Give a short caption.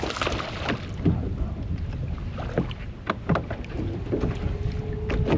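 Wind on the microphone and water slapping against the hull of a bass boat.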